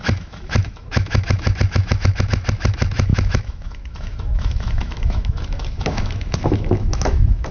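Airsoft electric gun firing: a couple of single shots, then a full-auto burst of about two and a half seconds at roughly eleven shots a second. After the burst there are a few scattered shots over a low rumble.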